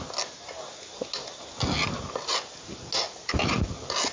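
Metal spoon scraping and clicking against a metal pot while thick green banana porridge is stirred: faint, irregular clicks and scrapes.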